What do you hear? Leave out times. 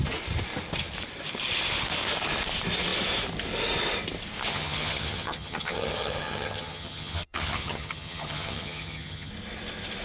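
Rustling and handling noise on a body-worn camera as the officer moves about the patrol car, with indistinct voices in the background and a few sharp knocks.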